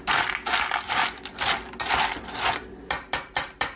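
Metal spoon stirring dry kibble and cottage cheese in a stainless steel bowl: a run of rattling, scraping strokes as the kibble is turned over. About three seconds in it changes to a quick series of sharp metal taps, about four a second.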